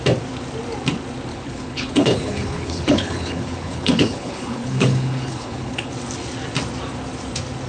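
Room noise of a seated audience and children on a stage: scattered knocks and clicks, the loudest a cluster about two to three seconds in, with faint murmuring.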